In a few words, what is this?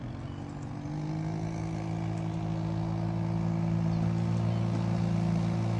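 go kart engine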